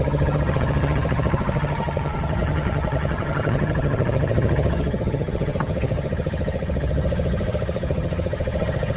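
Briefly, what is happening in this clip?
Fishing boat's engine running steadily at a constant speed.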